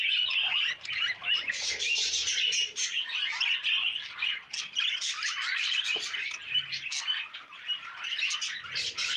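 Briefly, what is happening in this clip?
Male budgerigars warbling and chattering nonstop: fast, rambling twitters, chirps and squawks. This is budgie courtship warbling while one bird mounts the other.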